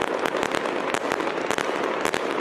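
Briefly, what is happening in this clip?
Fireworks crackling: a dense, steady run of many small sharp pops, starting abruptly a moment in, with no big booms.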